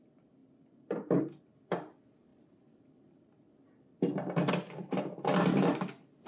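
Lexmark toner cartridge and plastic imaging unit being handled and fitted together: two short knocks, then about two seconds of plastic scraping and rattling as the cartridge slides in, ending in a sharp click near the end as it seats.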